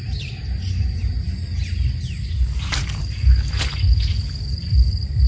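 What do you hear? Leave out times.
Outdoor rural ambience: birds chirping in short repeated calls over a steady high-pitched drone and a low, fluctuating rumble, with a few sharp clicks.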